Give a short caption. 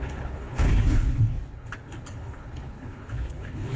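2010 Pierce Arrow XT fire engine's diesel engine idling, heard from inside the cab.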